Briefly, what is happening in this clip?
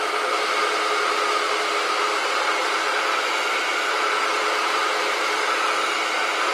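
Grizzly G5963 surface grinder running, its abrasive wheel grinding a steel parallel on a light down-feed of about a tenth of a thousandth.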